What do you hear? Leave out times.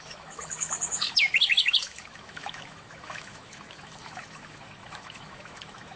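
Common nightingale singing.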